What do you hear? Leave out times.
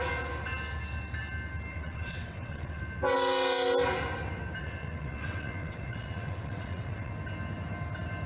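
Air horn of an approaching BNSF freight train's lead locomotive sounding the grade-crossing signal: two long blasts, a short one.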